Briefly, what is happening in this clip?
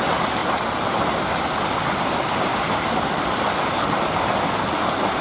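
Steady rushing background noise, an even hiss with no separate sounds standing out.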